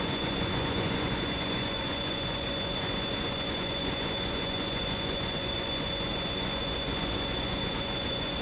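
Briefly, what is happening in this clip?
Heavy machinery on an offshore platform running steadily and very loudly, with a constant high-pitched whine over the noise.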